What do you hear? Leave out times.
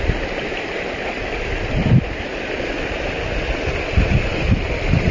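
Steady rush of a mountain stream's running water.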